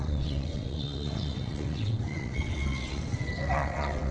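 A dog barking a couple of times near the end, with a bird's thin whistled notes before that, over a steady low background rumble.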